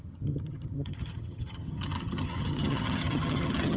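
Wind buffeting the microphone. From about halfway in, a wheeled plastic trash can with a person in it rolls down a concrete sidewalk, a rough rolling rumble and rattle that grows louder toward the end.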